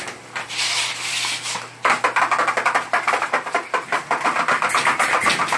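Puppies' claws clicking rapidly on a laminate floor as several run about. The quick, dense clatter starts about two seconds in.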